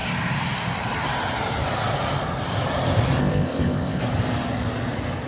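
Engine of a 4x4 SUV running steadily under load as it ploughs through deep snow, a continuous drone with no sudden changes.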